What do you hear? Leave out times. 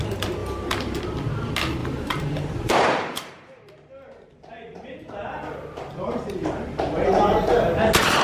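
HK MP5 9mm submachine gun firing short three-round bursts on its burst setting, with about nine bursts in all.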